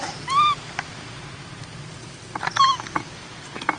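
Pig-tailed macaque giving two short squeaky coo calls, each arching up and down in pitch, about half a second in and again near three seconds in, with a few faint clicks between them.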